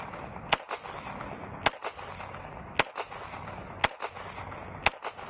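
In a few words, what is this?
pistol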